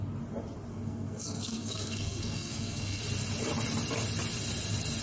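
Cumin seeds sizzling in hot oil in a metal pot: a hiss starts suddenly about a second in as the seeds go in, and it carries on with a few sharp crackles.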